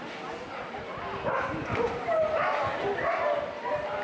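A dog barking in a few short yips about halfway through, over people's voices.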